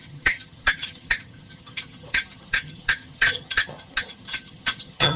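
A utensil scraping and tapping against a metal measuring cup to work thick conditioner out of it: a quick run of small clinks, about three a second, with a louder clunk near the end.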